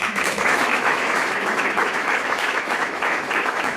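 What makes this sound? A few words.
applause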